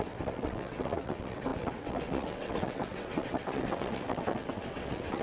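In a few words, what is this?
steam whistle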